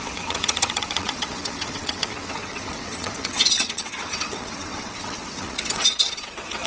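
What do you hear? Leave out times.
Bolt-threading machine running, its rotating spindle cutting a thread onto a steel bolt held in a jig, with a steady motor and cutting noise.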